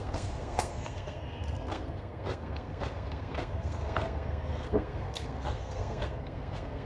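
Close-up chewing, starting on a bite of raw cucumber slice: small crunches and wet mouth clicks scattered irregularly throughout, over a steady low hum.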